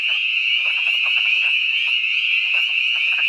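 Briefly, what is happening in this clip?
Dense chorus of spring peepers, a continuous mass of high peeps, with many short, lower calls of wood frogs scattered through it.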